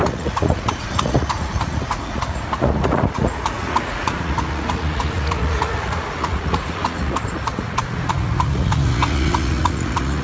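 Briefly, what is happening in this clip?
A carriage horse's hooves clip-clopping on a paved road in a steady, even rhythm as it pulls a horse-drawn carriage, over a low rumble of wheels and traffic.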